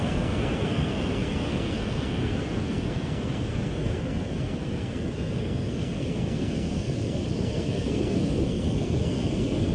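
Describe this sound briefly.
Ocean surf washing onto the beach, a steady noise with gentle swells, mixed with wind buffeting the microphone.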